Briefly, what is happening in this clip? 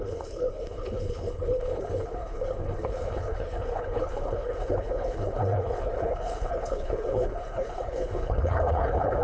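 Underwater sound heard through a camera below the surface.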